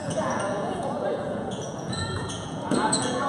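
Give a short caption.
Basketball dribbled and bouncing on a gym floor during play, a string of short thuds, among voices of players and spectators in a gymnasium.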